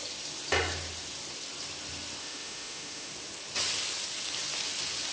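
Food frying in a pan: a steady sizzle with a short clink or scrape about half a second in, the sizzle suddenly growing louder about three and a half seconds in.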